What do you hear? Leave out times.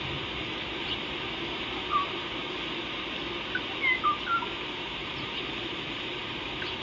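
Birds calling in short whistled chirps that come in scattered clusters over a steady background hiss.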